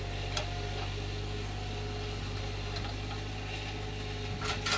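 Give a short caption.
Truck-mounted knuckleboom log loader unloading logs: its diesel engine runs steadily under hydraulic load, with a whine that shifts in pitch as the boom swings. Logs knock and clunk several times as the grapple sets them down and releases them.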